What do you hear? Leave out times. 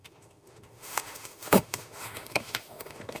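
A small Corgi–Chihuahua mix dog biting and ripping apart a cardboard shipping box. The sound is irregular sharp rips and crunches of cardboard, some of them loud.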